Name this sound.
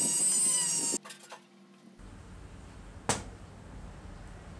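rotary tool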